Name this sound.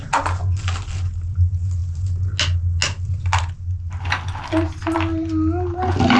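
nut cracking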